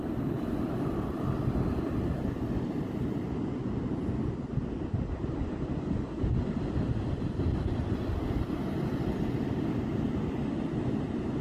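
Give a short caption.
Steady low rumble of wind buffeting the microphone over the wash of surf.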